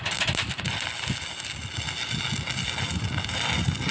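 Stick-welding arc crackling and sizzling steadily while an anchor bolt is tacked to a rebar cage, with wind buffeting the microphone.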